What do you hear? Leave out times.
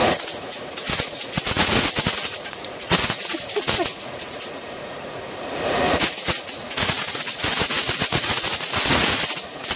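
Electric blower running with a steady rush of air.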